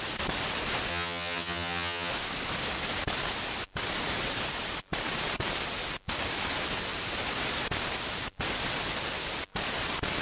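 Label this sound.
static noise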